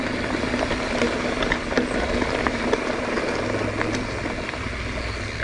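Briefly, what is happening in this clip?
Wind rushing over the microphone on a bicycle descent, with tyre rumble and scattered sharp clicks and rattles from the bike over rough ground.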